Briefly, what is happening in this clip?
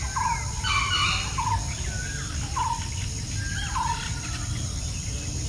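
Several birds calling in the open.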